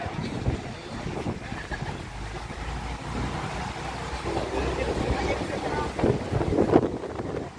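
Wind buffeting the microphone on the open top deck of a moving double-decker tour bus, over the low rumble of the bus's engine and road noise.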